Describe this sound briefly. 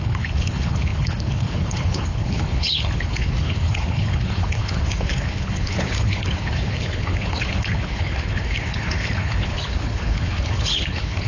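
Small bubbler fountain in a stone birdbath, water welling up over rocks and trickling steadily.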